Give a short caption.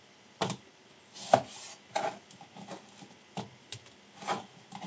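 A Damascus-steel chef's knife cutting lemons on a plastic cutting board: irregular knocks of the blade against the board.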